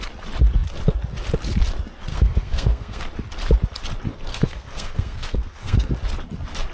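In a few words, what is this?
footsteps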